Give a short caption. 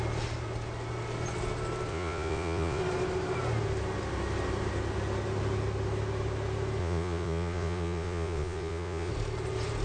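Cabin sound of a New Flyer D60LFR articulated bus on the move: its Cummins ISL9 inline-six diesel and Allison B500R automatic transmission running with a steady low drone and a higher whine that rises in pitch at times.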